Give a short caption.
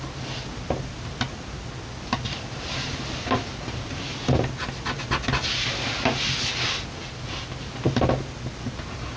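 Graphite pencil scratching over paper as it sketches, with scattered light taps and knocks of the pencil and hand on the paper and table.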